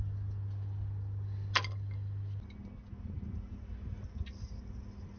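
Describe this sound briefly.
A rod clinking against the stainless-steel flap of a rat trap fitted in a drain pipe, over a steady low hum.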